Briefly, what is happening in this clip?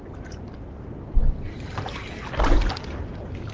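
Water splashing and sloshing against the hull of a small boat in several bursts, with heavy low thumps among them.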